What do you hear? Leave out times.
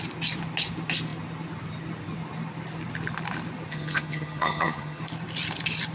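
A spoon stirring a wet flour-and-water batter in a stainless steel bowl.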